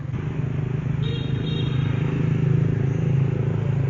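Steady low hum of a running motor engine that comes up about a third of a second in and holds, with a brief higher-pitched sound about a second in.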